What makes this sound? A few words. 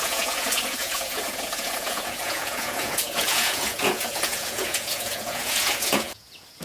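water splashing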